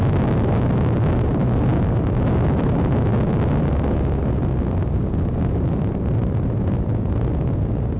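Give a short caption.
Honda Dominator NX650's single-cylinder four-stroke engine running steadily under way, with wind noise over the microphone.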